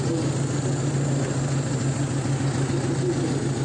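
1951 MG TD's XPAG four-cylinder engine ticking over steadily at idle.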